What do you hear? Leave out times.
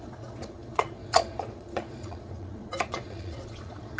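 Bare hands kneading pork chops in a soy-sauce marinade in a bowl: faint wet squelches with scattered sharp clicks and taps, over a low steady hum.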